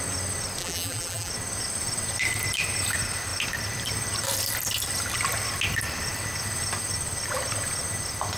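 Water dripping into a filled bathtub: scattered single drops, with a brief flurry of them about halfway through, over a faint steady hiss.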